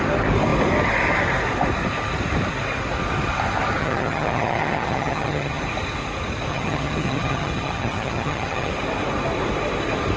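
Steady background noise of a construction site: distant engines and machinery running, with a faint steady hum and a few small knocks.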